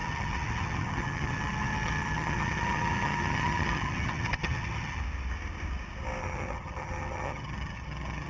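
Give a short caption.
Go-kart engine heard from on board, its pitch climbing several times as it accelerates and dropping back between, over a heavy low rumble.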